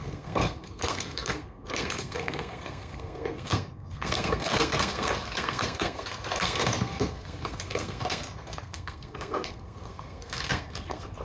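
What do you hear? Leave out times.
Vinyl car wrap being peeled off a car door, its adhesive letting go with an irregular run of crackling ticks.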